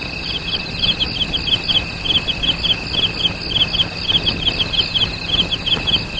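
Crickets chirping in a night-time ambience: short, high chirps in quick pairs and threes, several a second, over a steady high-pitched insect trill.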